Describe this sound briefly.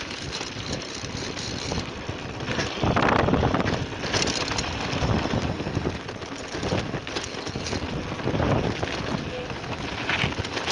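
Downhill mountain bike ridden fast over rough ground: wind rushing over the camera microphone with the continuous clatter and rattle of the bike's chain, suspension and tyres, and several hard knocks from impacts.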